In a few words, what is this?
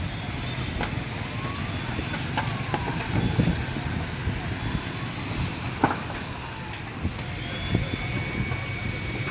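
traffic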